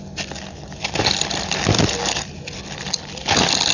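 A dry, reused pure-cement chunk being crumbled by hand over a cement pot, giving a gritty crunching and crackling. It comes in two bursts: a long one about a second in, then a sharp snap, then a louder burst near the end.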